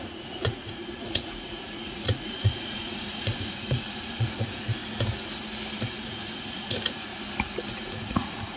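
Small, sharp metallic clicks of a lock pick working the pins inside an M&C Matrix high-security lock cylinder, coming irregularly, over a dozen in several seconds.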